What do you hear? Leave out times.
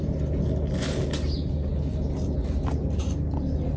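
Hands scooping and pressing roasted barley flour into a wooden offering box, making soft scattered rustles and pats over a steady low background rumble.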